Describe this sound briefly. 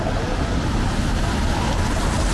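City street ambience in the rain.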